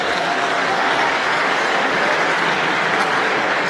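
Steady audience applause.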